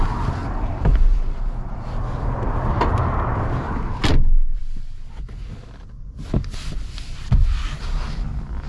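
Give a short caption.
Clicks, knocks and rattles from a vehicle's doors and fittings being worked by hand, over a steady low rumble.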